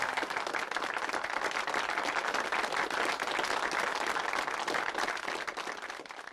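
Crowd applauding, a dense steady clapping that fades out near the end.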